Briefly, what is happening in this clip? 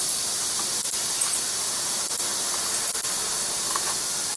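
Computer mouse button clicking.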